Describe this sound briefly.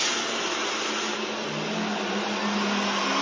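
Wood CNC turning lathe cutting twisted spiral spindles: the high-speed cutter spindle motors whine over a steady hiss of cutting wood.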